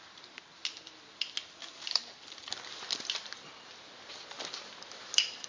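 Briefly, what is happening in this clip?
Metal climbing hardware on a tree climber's rope system, carabiners and rope devices, clinking and clicking at irregular intervals as the gear is handled.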